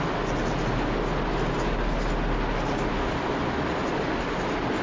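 Marker pen writing digits on a whiteboard: a run of faint, short strokes of the felt tip against the board.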